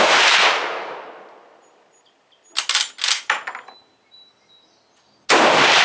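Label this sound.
rifle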